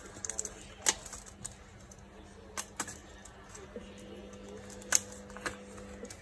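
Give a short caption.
Scattered light clicks and taps as the metal keyboard backplate of an HP 15 laptop is pressed down and its clips are snapped into the plastic top case.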